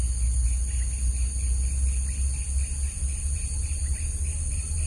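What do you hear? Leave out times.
Outdoor ambience.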